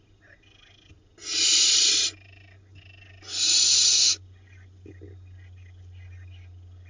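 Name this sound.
barn owl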